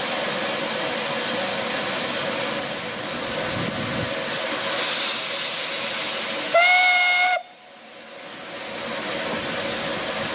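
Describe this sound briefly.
Somerset & Dorset Joint Railway 7F 2-8-0 steam locomotive No. 53808 hissing steam while standing.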